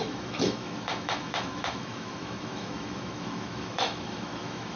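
Sharp clicks: one just after the start, four quick ones about a second in, and a single loud one about four seconds in.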